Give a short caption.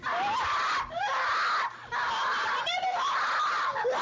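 Children screaming in play.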